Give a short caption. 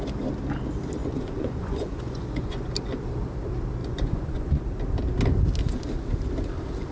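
Scattered clicks and knocks of a screwdriver and metal parts being handled inside an HVAC unit's control compartment, over a steady low rumble.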